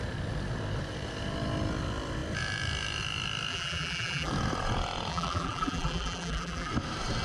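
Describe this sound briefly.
Small motorcycle engines running at riding speed, the pitch rising and falling in places.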